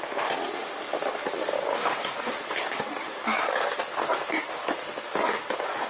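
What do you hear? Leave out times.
Scattered soft clicks, knocks and rustles of a boxed Baby Alive doll and its packaging being handled, with a few faint breathy sounds.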